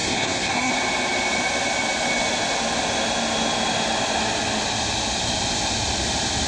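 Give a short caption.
Steady jet-engine whine from a taxiing airliner.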